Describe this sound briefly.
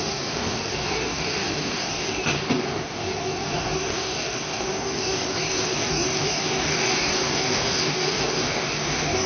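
Laser die-board cutting machine running as it cuts plywood: a steady hiss with a low hum, broken by a few sharp clicks, after which the hiss briefly thins out.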